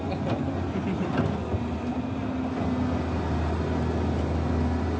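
Diesel engine of a Caterpillar tracked excavator running steadily.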